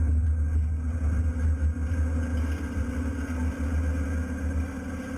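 Excavator's diesel engine running steadily under load, a loud, deep drone, as the machine works its arm and bucket against a building.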